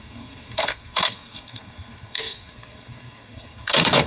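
A few short, sharp plastic clicks and snaps, about a second in, again just after, at about two and a half seconds, and a louder cluster near the end: a solar panel's plastic bezel being pried off with a screwdriver, cracking and breaking up as it comes away.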